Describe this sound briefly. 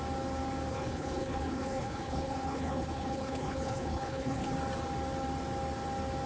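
Doosan Lynx 220 CNC lathe humming steadily with a few held whining tones while its axes travel back to their home (reference) position.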